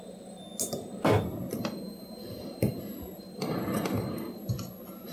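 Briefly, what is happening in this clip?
Handheld two-probe battery spot welder firing onto nickel strip over 18650 cell terminals.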